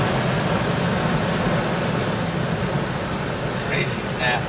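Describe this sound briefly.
Porsche Panamera S's 4.8-litre V8 heard from inside the cabin, cruising with a steady low drone and road noise.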